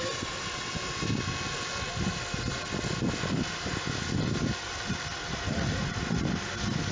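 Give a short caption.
Radio-controlled aerobatic helicopter flying.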